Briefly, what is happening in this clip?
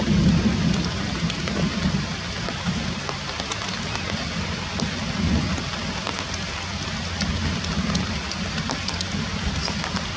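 Steady rain falling through the forest canopy, an even hiss with scattered sharp ticks of single drops landing close by.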